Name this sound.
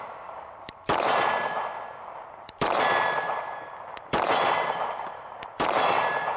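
pistol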